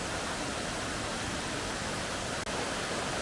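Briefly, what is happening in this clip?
Mountain river swollen by heavy rain, its water rushing loudly and steadily.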